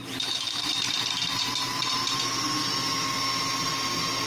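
Small electric motor of a 3D-printed card shuffler starting up a moment in and running with a steady whine. Cards flick rapidly through it for about the first two seconds as the deck is dealt out to both sides, then the motor whine carries on alone.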